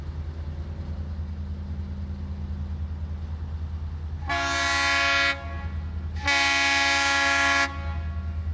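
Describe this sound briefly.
Diesel freight locomotive approaching, its low engine rumble growing steadily louder.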